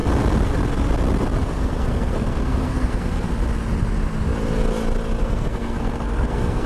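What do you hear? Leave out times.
KTM RC 200's single-cylinder engine under way on the road.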